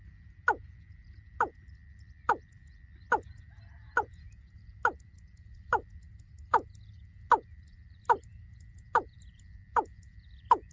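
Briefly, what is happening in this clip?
Watercock calls.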